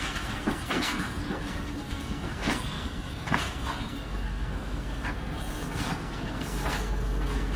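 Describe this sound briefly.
Passenger train rolling into a station, heard from an open coach doorway.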